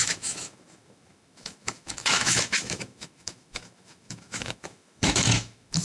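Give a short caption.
Hands handling paper leaflets and a plastic DVD case: irregular bursts of rustling and sliding, with short pauses between.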